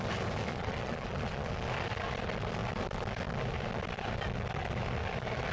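Steady, loud din of a large outdoor protest crowd, many voices blurring together with no single word standing out.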